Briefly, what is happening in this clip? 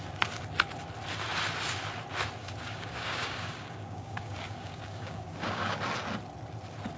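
Soapy sponges, a green smiley-face scrub sponge and round yellow sponges, squeezed in gloved hands over a bucket of sudsy water.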